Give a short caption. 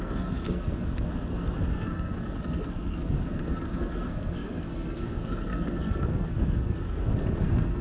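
Wind buffeting the microphone while riding a bicycle along a paved path, over a steady low rumble.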